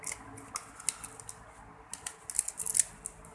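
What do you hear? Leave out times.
Crisp green-leaf lettuce crinkling and tearing between fingers as it is folded into a wrap.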